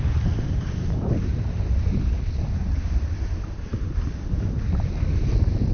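Loud wind buffeting the microphone of a camera carried by a rider moving fast down a ski slope, over a steady hiss of a snowboard sliding on snow.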